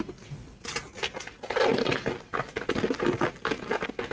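Packaging being handled and unwrapped, irregular crinkling and rustling, loudest about two seconds in.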